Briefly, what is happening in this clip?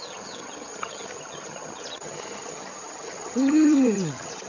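Steady high insect drone over the faint rush of a river.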